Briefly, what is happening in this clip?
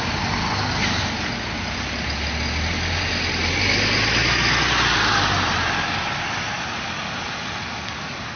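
MAN A22 diesel single-deck bus engine running as the bus draws past and pulls away.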